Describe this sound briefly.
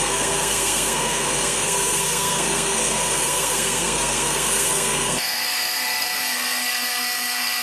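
Rapid, even metal scraping with a few sharp clinks as the brass fittings of an old kerosene stove tank are worked by hand.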